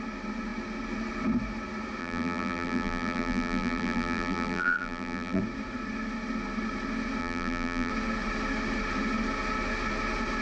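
Jeep engine running steadily at low revs as the Jeep creeps over a rough dirt trail at walking pace, a constant drone that grows a little louder about one and a half seconds in.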